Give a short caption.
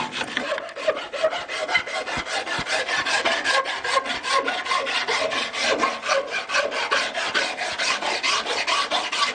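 Steel hand file scraping along the edge of a pallet-wood paddle in rapid back-and-forth strokes.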